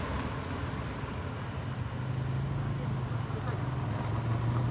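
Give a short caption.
A car's engine running as it drives off along a road, a steady low hum.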